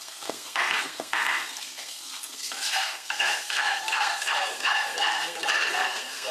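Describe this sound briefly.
Spatula scraping cake batter around the inside of a saucepan and into a muffin tin, in repeated scraping strokes.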